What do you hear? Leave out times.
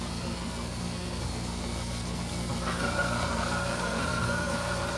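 Engine of farm machinery running steadily, with a high whine that comes and goes.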